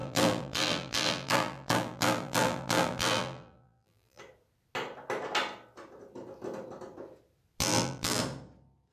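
Hammer blows on metal, driving a new steering-head bearing cup into a motorcycle's head tube: a quick run of ringing strikes, about three a second, then lighter taps, and two hard blows near the end.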